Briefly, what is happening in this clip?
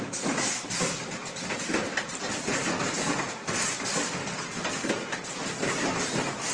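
Automatic three-pin plug insert crimping machine running: a steady, dense clatter of rapid clicks and knocks from its air-driven cylinders and crimping heads.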